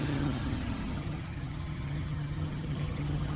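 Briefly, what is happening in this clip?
BMW R 1250 GS boxer-twin engine running on the move, its note rising and falling several times as the rider accelerates and eases off.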